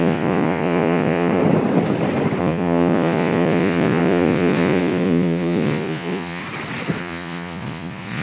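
Wind buffeting the microphone over surf washing onto a beach, a steady rushing noise that eases off about five and a half seconds in and builds again near the end.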